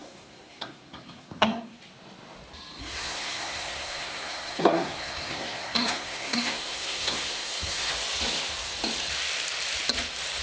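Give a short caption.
Metal spatula knocking and scraping in an iron wok.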